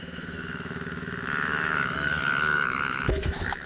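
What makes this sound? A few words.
motorcycle engine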